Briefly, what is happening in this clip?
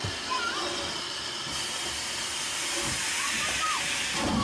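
Steam locomotive moving slowly with a faint hiss.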